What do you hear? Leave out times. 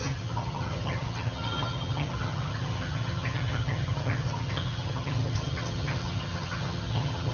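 Puris deep-frying in hot oil in a kadhai: a steady sizzle of small scattered crackles.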